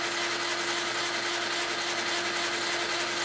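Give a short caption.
Small metal lathe running and turning down a shaft.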